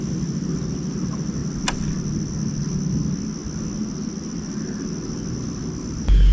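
Insects give one steady high-pitched buzz over a faint low hum, with a single click about one and a half seconds in. Near the end a sudden loud low rumble cuts in.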